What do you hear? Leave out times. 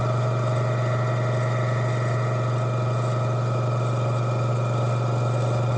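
Old electric air compressor running: the motor driving a belt-driven piston pump on a horizontal tank, a steady loud mechanical hum.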